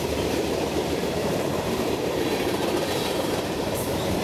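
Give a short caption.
Freight train cars, tank cars among them, rolling past close by: a steady loud rumble of steel wheels on rail, with the clacking of wheels over the rail joints.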